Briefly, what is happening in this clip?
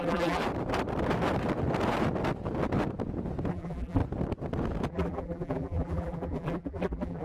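Wind buffeting the camera's microphone.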